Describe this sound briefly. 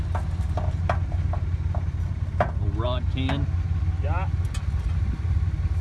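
An engine idling as a low, steady drone, with a few scattered sharp knocks.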